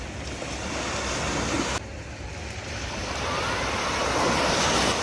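Small sea waves breaking and washing up a sandy beach. The surf swells to its loudest a little before the end.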